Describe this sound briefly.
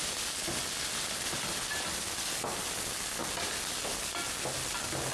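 Rice and softened onions sautéing in melting butter in a non-stick pan, a steady sizzle while a wooden spatula stirs, with a few sharp knocks and scrapes of the spatula against the pan.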